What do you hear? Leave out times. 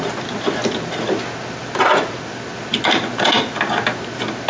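Small irregular clicks and rattles of mounting nuts with plastic washers being hand-threaded onto the spring-loaded studs of a CPU water block.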